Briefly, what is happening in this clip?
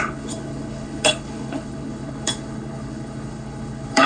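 Serving utensil clinking and scraping against a pan and dish while food is dished up.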